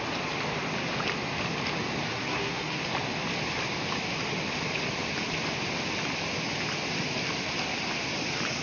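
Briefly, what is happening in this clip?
Muddy river floodwater rushing and churning in a steady torrent.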